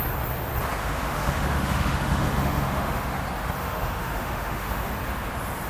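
A distant diesel locomotive's engine running steadily as the train approaches from far off, heard faintly under steady outdoor background noise.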